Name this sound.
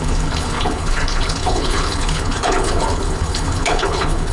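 frying oil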